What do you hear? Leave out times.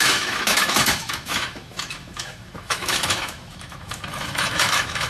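Heavy steel tooling and a hydraulic jack being set up under a truck axle.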